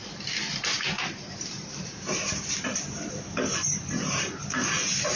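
Spatula and plastic plate clatter: a quick cluster of sharp clicks about half a second in, followed by scattered softer knocks and rustles over a faint steady hiss.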